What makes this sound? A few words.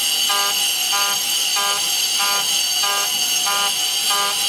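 CNC router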